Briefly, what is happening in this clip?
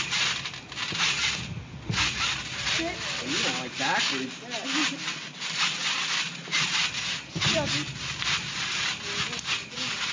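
Backyard trampoline's springs and mat rasping and creaking under repeated bouncing and flipping, the noise rising and falling over and over.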